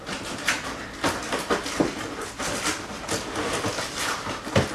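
Hands tearing at a heavily taped cardboard shipping box: irregular crackling, ripping and scraping of cardboard and packing tape as the flaps are pulled open.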